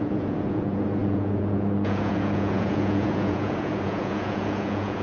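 Electric arc furnace running: a steady low electrical hum under a rough, crackling roar from the arcs. About one and a half seconds in, a brighter hiss joins in and stays.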